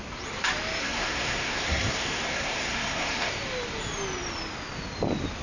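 A passing motor vehicle: a whining engine note fades in, holds steady for a few seconds, then drops in pitch as it goes by. A few sharp clicks and knocks sound over it.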